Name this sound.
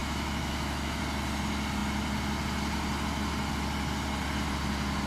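diesel engine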